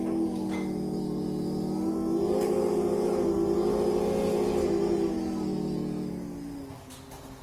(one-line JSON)
{"title": "Shap, UK - Moaning wind", "date": "2022-01-01 19:20:00", "description": "Window moaning in stormy weather. Zoom H2N", "latitude": "54.52", "longitude": "-2.67", "altitude": "260", "timezone": "Europe/London"}